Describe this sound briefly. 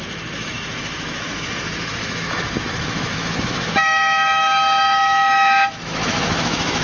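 Miniature two-foot-gauge train, its locomotive a National Amusement Devices F-unit replica, running and growing steadily louder as it approaches.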